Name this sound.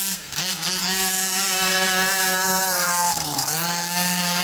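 RC car engine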